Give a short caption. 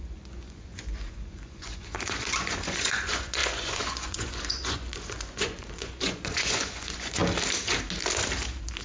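Clear slime packed with glitter and beads being stretched, squeezed and kneaded by hand, making dense runs of small crackles and squishes.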